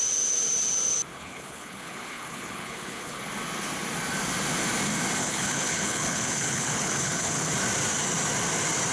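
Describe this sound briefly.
Shinkansen trains running through stations at high speed, a loud, dense rush of air and wheel noise.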